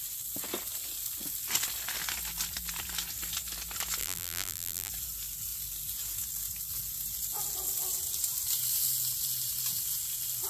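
Pork chorizo and potatoes sizzling steadily in a frying pan, with a few sharp clicks of a utensil against the pan in the first couple of seconds.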